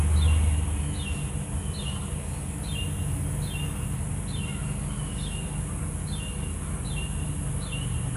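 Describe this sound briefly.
Outdoor garden ambience.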